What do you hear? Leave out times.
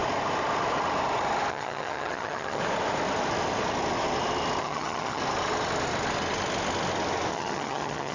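A procession of vintage farm tractors and small motorcycles driving past close by, their engines running in a steady, overlapping din.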